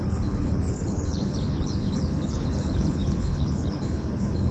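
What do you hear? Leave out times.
Insects chirping in an even pulsed rhythm.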